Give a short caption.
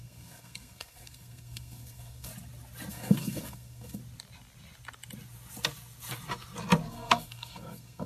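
Savannah monitor shaking a mouse in its jaws, scraping and knocking through loose substrate: scattered rustles and sharp knocks.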